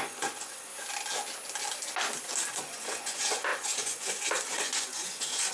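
Hands working at the neck of a plastic pop bottle: a string of irregular sharp clicks and scrapes of plastic, the loudest about two seconds in.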